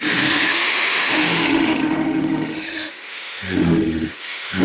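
Electric fillet knife running in three bursts, a long one and then two short ones, a motor hum under the rasp of its reciprocating blades cutting a red drum fillet away from the skin.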